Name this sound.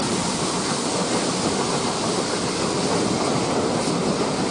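steam train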